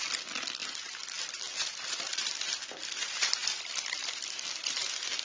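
Plastic mailer bag crinkling as it is handled and squeezed, a dense run of small crackles.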